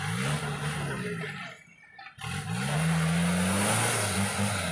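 Off-road pickup truck's diesel engine revving hard twice under full throttle in deep mud. The first is a short rise and fall, the second a longer run held at high revs whose pitch wavers near the end, as the truck pours black smoke.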